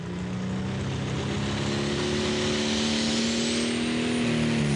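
International Harvester super stock pulling tractor's turbocharged diesel engine running hard as it pulls away, its pitch climbing steadily and its loudness building. A high turbo whistle rises over it in the second half.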